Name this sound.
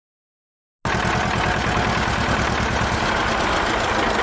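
small motor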